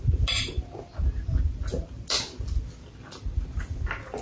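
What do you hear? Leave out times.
A person slurping and chewing a mouthful of 2x spicy instant noodles, with many short wet mouth clicks scattered throughout.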